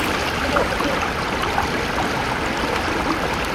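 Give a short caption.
Shallow mountain stream running over smooth rock slabs and spilling through a small chute: a steady, even rush of flowing water.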